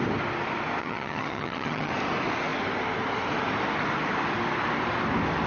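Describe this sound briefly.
Steady noise of road traffic in a city.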